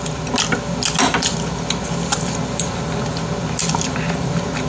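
Eating sounds: a person chewing, with a handful of short, sharp clicks and taps, among them chopsticks set down on the serving tray, over a faint steady room hum.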